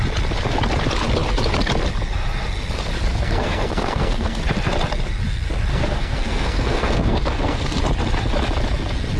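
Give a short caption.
Hardtail mountain bike running fast down a rough trail: wind rushing over the microphone with a constant clatter of the bike rattling and tyres hitting bumps.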